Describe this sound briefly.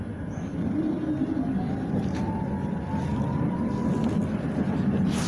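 Tram running between stops, heard from inside the car: a steady rumble of the wheels on the rails.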